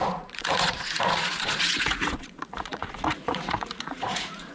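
Close, scratchy rustling and crackling of a Siamese cat's fur rubbing against the microphone, broken by a string of small clicks.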